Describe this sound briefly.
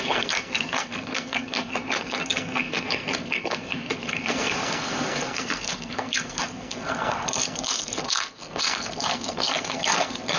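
Crunching and chewing of crispy deep-fried pork tangsuyuk in soy sauce, with many sharp, irregular crunches as each mouthful is bitten and chewed.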